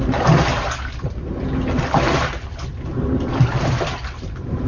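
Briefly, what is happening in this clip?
Panasonic NA-FS160P3X top-loading washing machine agitating clothes in soapy water during its wash stage.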